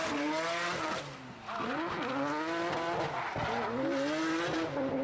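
A drift car's engine revving hard and wavering in pitch as the car slides sideways, with its tyres screeching over a wide hiss. About one and a half seconds in, the revs and loudness drop briefly, then climb again.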